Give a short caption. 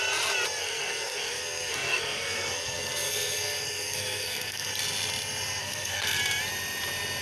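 Electric motors of radio-controlled model excavators whining while they dig and swing. The pitch wavers up and down as the arms work under changing load, with a few scattered clicks.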